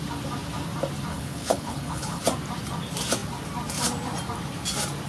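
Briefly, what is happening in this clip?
Cleaver chopping lemongrass stalks on a wooden chopping board.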